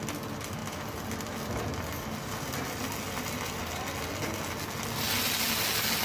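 Soft, steady sizzling of a semolina (rava) pizza base cooking in a nonstick tawa over a low gas flame, growing louder and hissier about five seconds in.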